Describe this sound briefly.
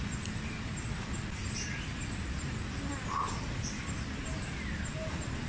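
Insects making a steady high-pitched drone in forest undergrowth.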